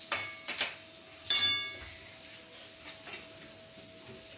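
Stainless steel kitchenware clinking as a metal spoon serves food from a steel kadai onto a steel thali: a few light clinks, then a loud ringing clang about one and a half seconds in.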